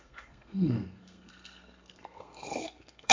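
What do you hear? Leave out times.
Close-miked eating of oxtail pepper soup: a plastic spoon clicks against the plastic tub, with slurping, chewing and wet mouth noises. Two low hummed 'mmm' sounds come in.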